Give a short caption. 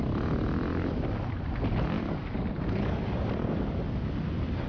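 Dirt bike engine revving up and down as it is ridden round a motocross track, its pitch rising and falling several times, under heavy wind buffeting on the microphone.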